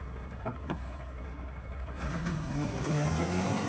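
Car engine running, growing louder about two seconds in with a low, wavering rise in pitch as the car surges up to a sudden stop.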